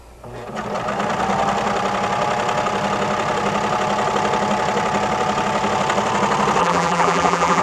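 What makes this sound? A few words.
serger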